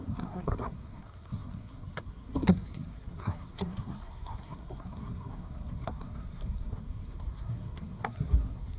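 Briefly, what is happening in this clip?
Irregular knocks and clunks on a small fishing boat at sea, over a low, uneven rumble of water and wind.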